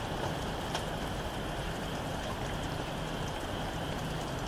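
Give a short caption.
Steady rain falling.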